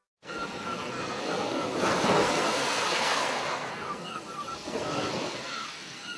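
Ocean surf, waves washing in and swelling twice, with a run of short high chirps over the wash. It fades away near the end.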